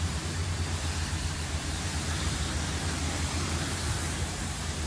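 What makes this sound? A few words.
motor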